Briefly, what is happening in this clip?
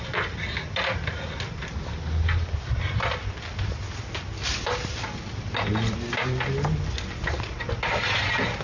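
Scattered knocks and clicks of an aluminium extension ladder and a dryer-vent brush's flexible rod being handled during climbing.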